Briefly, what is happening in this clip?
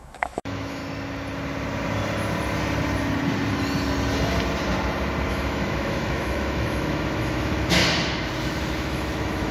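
A few sharp clicks.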